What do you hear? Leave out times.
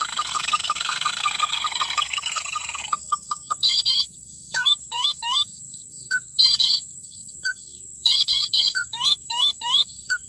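Recorded ruddy-breasted crake calls played through a small phone speaker as a lure.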